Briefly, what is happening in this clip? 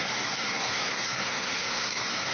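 Steady hiss of rain falling, with faint scattered drop ticks.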